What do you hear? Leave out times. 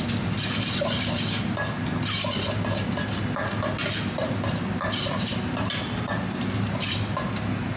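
A metal utensil stirring shredded chicken and toasted almonds with dressing in a stainless-steel mixing bowl, with irregular clicks and scrapes of metal against the bowl.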